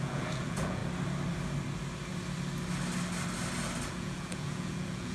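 Schindler 330 hydraulic elevator car travelling up, with a steady, even hum from the hydraulic pump motor and ride noise inside the cab.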